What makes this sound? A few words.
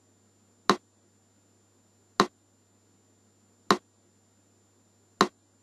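metronome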